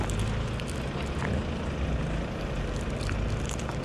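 A car running slowly close by, a steady low rumble.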